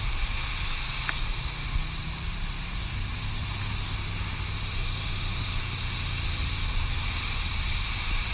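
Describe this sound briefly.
Wind buffeting the camera microphone and longboard wheels rolling on asphalt at speed down a mountain road.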